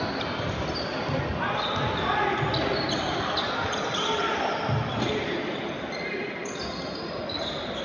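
Basketball game sounds in a large hall: the ball bouncing on the hardwood court and short high sneaker squeaks, over a steady background of indistinct voices.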